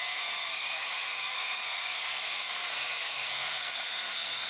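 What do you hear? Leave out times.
Hoover U5280-940 vacuum cleaner's universal motor, its armature held by only one bearing and fed through the field windings from a step-up transformer, running at high speed.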